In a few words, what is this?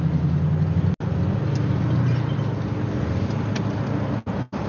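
car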